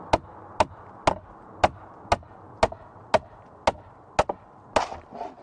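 Hammer blows knocking a cedar siding shingle loose, with the shingle gripped in channel-lock pliers: about ten sharp, evenly spaced strikes, roughly two a second, then a few lighter knocks near the end.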